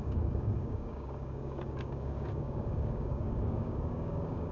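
Alfa Romeo Giulia Veloce Q4's 2.2-litre four-cylinder turbodiesel heard from inside the cabin while lapping a wet track: a steady low engine drone mixed with road noise.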